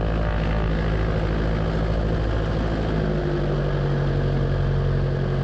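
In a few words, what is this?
aircraft engine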